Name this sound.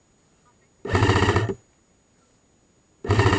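airsoft gun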